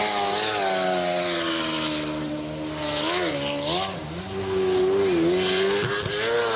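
Jet sprint boat racing at high revs. The engine note sags slowly, then dips and comes back up a few times from about halfway through as the throttle eases through the turns, with a loud rushing hiss of water and spray over it.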